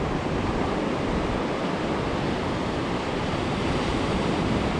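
Ocean surf breaking and washing up a sandy beach: a steady rushing noise, with wind buffeting the microphone.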